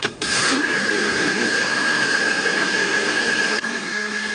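Countertop electric blender blending a jar of white liquid. After a couple of clicks it is switched on about half a second in, spins up quickly and runs steadily with a high whine.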